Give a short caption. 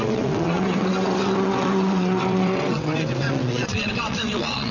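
Several bilcross race cars' engines revving hard on a dirt track, more than one at once, their notes rising and falling and stepping as the cars accelerate and lift.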